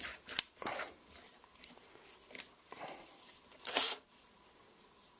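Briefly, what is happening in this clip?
Cordless drill clamped in a vise: its keyless chuck clicks and rattles as it is tightened by hand.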